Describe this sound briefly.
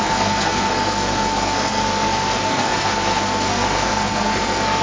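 Industrial conveyor-fed sanding machine running steadily while sanding a poplar wood snowboard core.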